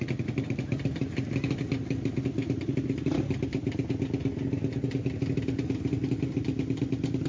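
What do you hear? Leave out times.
Motorcycle engines running close by, a rapid even pulsing throughout.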